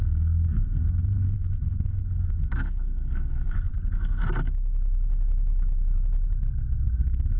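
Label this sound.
vehicle engine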